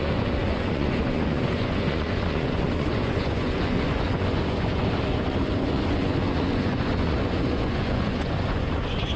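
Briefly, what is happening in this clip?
Go-kart engine running under racing load, its pitch climbing slowly several times as the kart accelerates out of corners, under loud wind noise rushing over the microphone.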